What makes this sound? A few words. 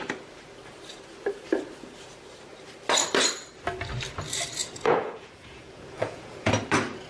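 coffee grinder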